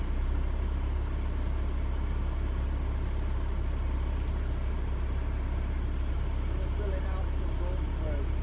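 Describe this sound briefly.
Steady low rumble inside a stationary car's cabin.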